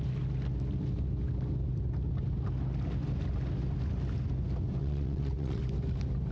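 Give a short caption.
Wind buffeting the microphone and water washing along the hull of a small sailing dory under way, over a steady low engine hum.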